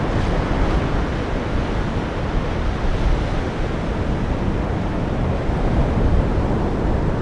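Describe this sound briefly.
Sea surf washing up a sandy beach.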